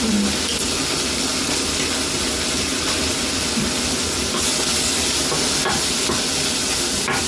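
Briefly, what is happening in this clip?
Fish, shrimp and potatoes sizzling in a frying pan as a wooden spoon stirs them, with a few sharp knocks of the spoon against the pan.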